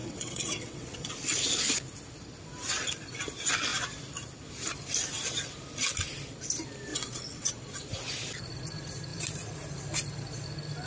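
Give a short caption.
A small hand trowel digging and scraping in loose garden soil, in irregular short scrapes and knocks, as holes are made and seedlings set in.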